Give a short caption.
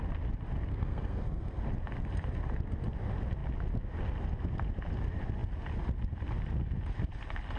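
Wind rumbling on the microphone of a bicycle-mounted camera while riding a gravel trail, with rolling tyre noise and many small knocks and rattles from the bumps.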